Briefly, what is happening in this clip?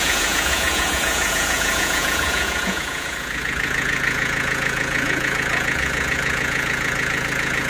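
Band sawmill running, its blade cutting lengthwise through a large mahogany log with a steady, noisy whine.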